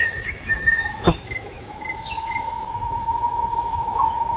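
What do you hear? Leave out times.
Forest ambience: a steady high drone of insects.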